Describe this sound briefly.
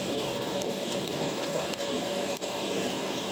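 Steady cabin noise inside an Embraer ERJ 195 airliner taxiing: its turbofans at low power and the cabin air conditioning give an even hum with several constant tones.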